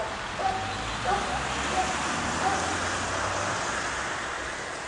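Puppy whining in a string of short whimpers, a little over half a second apart, growing fainter over the first few seconds, over a low steady rumble.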